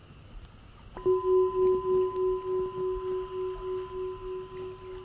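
A meditation bell of the singing-bowl kind is struck once about a second in. It rings on with one steady tone and a fainter higher overtone, pulsing about three times a second as it slowly fades. The bell marks the start of a session of meditation and prostration.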